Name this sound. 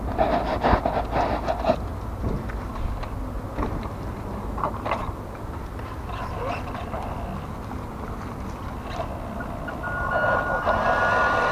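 RC car motor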